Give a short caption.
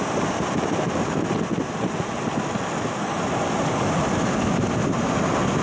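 Road and wind noise of a car driving along.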